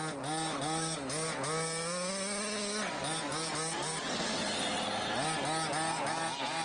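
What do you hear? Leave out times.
Two-stroke petrol engines of two 1/5-scale radio-controlled cars, revving up and dropping back again and again as the cars accelerate and slow, at times overlapping.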